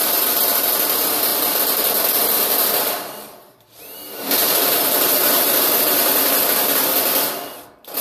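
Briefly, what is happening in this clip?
A power tool running in long bursts.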